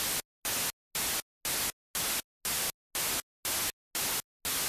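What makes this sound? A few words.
static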